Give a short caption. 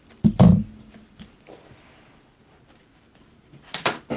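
Paper card pieces being handled and set down on a table: a few short soft knocks and rustles, with quiet between them.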